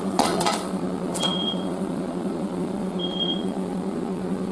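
Lifting machinery running during a window-glass lift: a steady hum, with a short high-pitched beep repeating about every two seconds and a brief clatter about half a second in.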